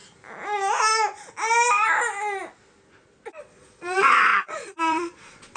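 Baby babbling and squealing in about six short, high-pitched vocal sounds that bend up and down in pitch, some with a fussy, cry-like edge.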